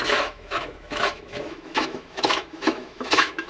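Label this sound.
hand tool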